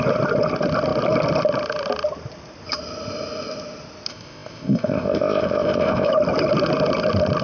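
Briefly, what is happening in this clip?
Scuba diver breathing through a regulator.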